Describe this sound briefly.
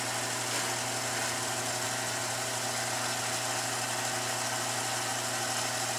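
Professional billiard cue lathe switched on.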